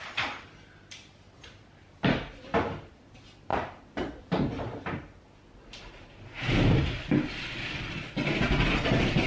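Flat-pack wardrobe panels of white chipboard knocking and clattering against one another as they are handled, a series of separate sharp knocks. From about six and a half seconds in comes a longer, louder scraping as a tall panel is tilted and slid out.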